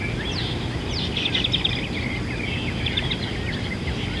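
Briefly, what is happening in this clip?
Several birds chirping and trilling, many short quick notes overlapping throughout, over a faint steady high tone.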